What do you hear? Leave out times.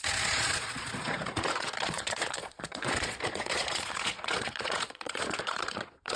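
Hands handling sweets and their packaging: hard candy-coated sweets clicking and rattling in small plastic containers and on a tabletop, with plastic caps being worked.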